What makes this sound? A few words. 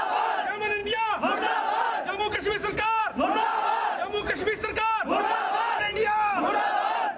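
crowd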